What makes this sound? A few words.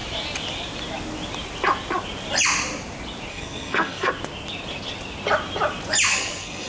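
animal calls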